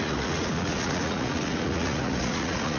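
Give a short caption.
Double-stack intermodal freight train rolling past at speed.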